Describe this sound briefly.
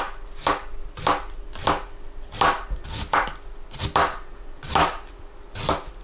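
Chef's knife shredding a head of cabbage on a plastic cutting board.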